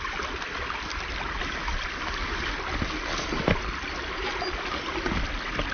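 Small shallow creek trickling steadily over rocks. One short soft knock a little under three and a half seconds in.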